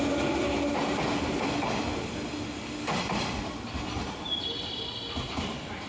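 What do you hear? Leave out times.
JR 117 series electric train accelerating away along the platform.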